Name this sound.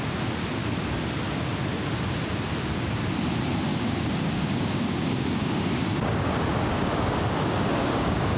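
ocean surf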